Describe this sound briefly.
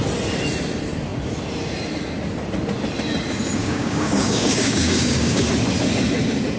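Double-stack intermodal freight train rolling past on its well cars: a steady rumble of wheels on rail, with a few brief, faint high wheel squeals now and then.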